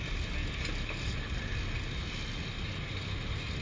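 Steady low rumble with an even hiss: a sportfishing boat's engine running and water moving along the hull, with a faint tick about a second in.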